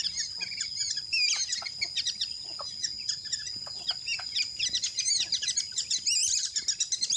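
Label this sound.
birds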